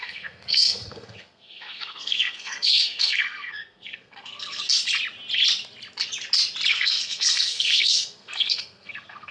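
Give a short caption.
Budgerigars chirping and chattering: a dense run of short, high chirps and warbles with brief lulls.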